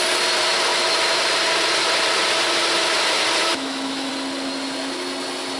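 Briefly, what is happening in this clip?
Steady whine of a wet vacuum sucking up terrazzo grinding slurry, with a Klindex planetary floor grinder running alongside.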